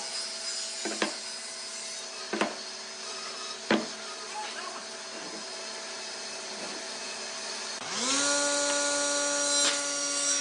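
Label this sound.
table saw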